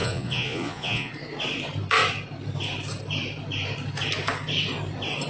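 A bird chirping over and over, about twice a second, with a low steady hum underneath. About two seconds in comes a single sharp clink of a metal spoon against a steel plate as thick pudding is scooped from the pot.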